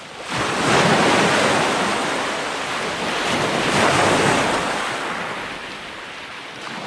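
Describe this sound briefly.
Ocean waves washing on a shore.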